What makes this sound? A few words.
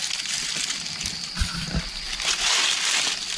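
leaves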